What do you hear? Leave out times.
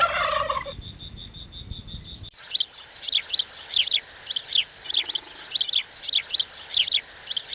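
Forest birdsong ambience.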